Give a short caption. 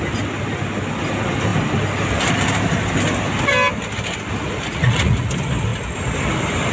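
Vehicle engine and tyre noise heard from inside the cabin while driving, steady throughout.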